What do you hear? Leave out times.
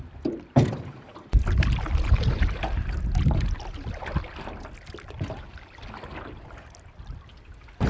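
Paddling a small metal rowboat: water splashing with the strokes, and a few sharp knocks.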